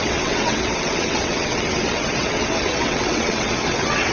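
Rushing water of a rocky stream cascade pouring over and between boulders, a steady, unbroken wash.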